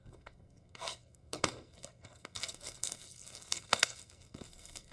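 Clear plastic shrink-wrap being torn and crumpled off a sealed box of trading cards: crinkling with several sharp rips.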